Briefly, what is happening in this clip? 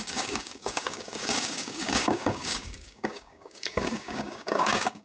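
A trading-card pack wrapper being torn open and crinkled by hand.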